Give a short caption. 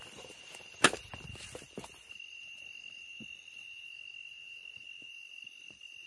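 Night insects trilling in one steady high note.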